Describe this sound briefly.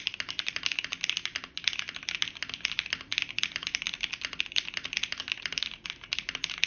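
Typing on a PC Bakeneko65 mechanical keyboard with a POM plate, gummy o-ring mount and broken-in, lubed Whipped Cream linear switches under Cherry-profile keycaps.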